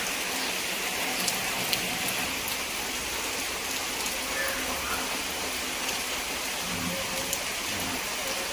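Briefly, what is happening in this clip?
Steady heavy rain falling on garden foliage and a flooded, muddy yard, a continuous hiss with scattered separate drop strikes close by.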